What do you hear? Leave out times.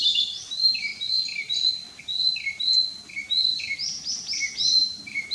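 Male narcissus flycatcher singing: rapid phrases of short, high, repeated notes.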